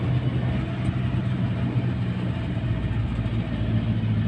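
Jeepney engine running steadily while the jeepney drives along the road, heard from inside the cab with road noise, the engine note shifting slightly about four seconds in.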